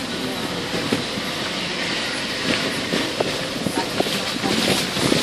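Car driving over a rutted, muddy dirt road, heard from inside the cabin: steady road and engine noise with frequent knocks and rattles as it bumps along.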